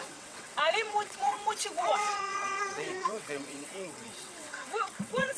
Damba Primary School, Binga, Zimbabwe - English, ChiTonga and water for the spirits...
…we are witnessing an award ceremony at Damba Primary School, a village in the bushland near Manjolo… ...the head mistress of the school speaks about the teaching, and especially on the all over use of the English language in all subject, except for ChiTonga… during her speech a women from the village begins walking around splashing water on the ground… (later I learn that this is a ritual appeasing the ancestral spirits…)
November 2012